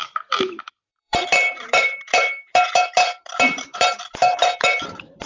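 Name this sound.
struck object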